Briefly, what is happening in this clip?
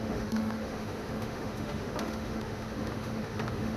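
Heavy rain pelting a window, with many sharp taps of drops against the glass over a dense steady patter.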